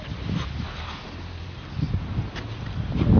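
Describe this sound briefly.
Slow, irregular footsteps on a concrete yard.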